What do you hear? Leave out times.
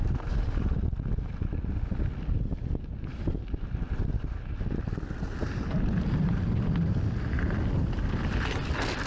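Santa Cruz Megatower mountain bike descending rough dirt singletrack at speed: a steady low rumble of the tyres and rattle of the bike over the dirt, with wind buffeting the microphone. Scattered sharp clicks and knocks come through as the bike hits rocks and bumps.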